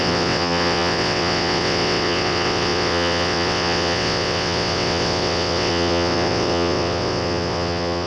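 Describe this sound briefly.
A parked articulated lorry with a refrigerated box trailer running steadily: a low hum under a high hiss.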